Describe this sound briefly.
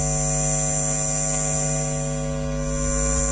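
Steady high-voltage electrical hum and buzz, like that of a power-line tower, made of many steady tones layered together.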